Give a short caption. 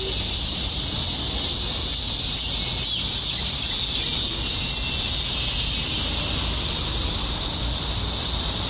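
Cicada singing.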